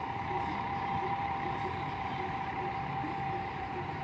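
City buses running at a bus terminal: a steady engine and traffic hum with a constant whine over it, no distinct events.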